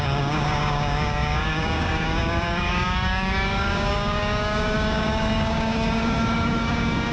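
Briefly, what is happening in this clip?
100cc two-stroke kart engine at racing speed, recorded on board.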